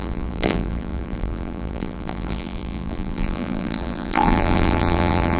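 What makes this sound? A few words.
milling machine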